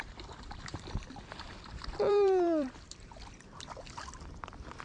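Hooked brook trout splashing and thrashing at the surface of a creek as it is reeled in, with scattered small splashes and ticks. About two seconds in, a person gives one drawn-out exclamation falling in pitch, the loudest sound here.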